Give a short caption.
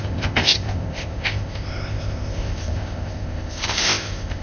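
Someone rummaging among plastic tubs and boxes on a high storage shelf: scattered light knocks and rustles.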